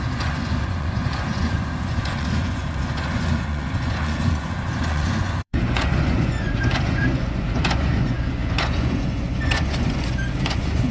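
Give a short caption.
Ford New Holland 7840 tractor's six-cylinder diesel running steadily while pulling a working New Holland Hayliner 370 small square baler, with a regular knocking from the baler as it packs hay into bales.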